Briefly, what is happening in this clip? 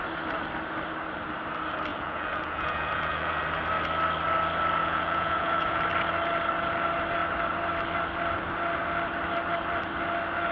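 Old farm tractor's engine running steadily as the tractor drives along the road, heard from on board.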